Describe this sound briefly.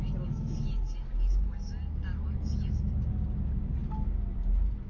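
Scania S500 truck's diesel engine running on the move, heard from inside the cab as a steady low drone.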